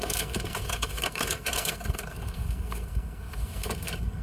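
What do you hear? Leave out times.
Takeout food packaging being handled and opened.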